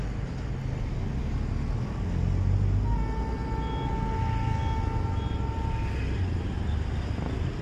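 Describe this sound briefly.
An Indian Railways WAP4 electric locomotive's air horn sounds four long blasts on one steady pitch as the train approaches the level crossing.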